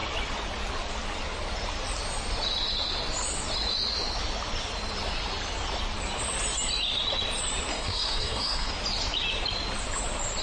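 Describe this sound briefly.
Nature ambience: birds chirping and calling in short, irregular bursts of high chirps and quick falling sweeps over a steady background hiss.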